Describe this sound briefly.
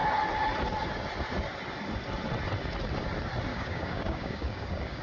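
Airbus A320neo's Pratt & Whitney geared turbofan engines at takeoff thrust during the takeoff roll: a loud, steady rumble.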